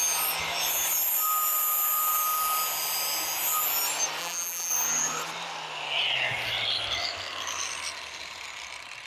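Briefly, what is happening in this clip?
Angle grinder grinding the cutting edge of a steel lawn mower blade held in a sharpening jig: a loud, gritty grind with high screeching.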